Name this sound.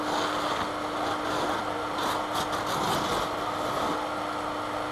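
road traffic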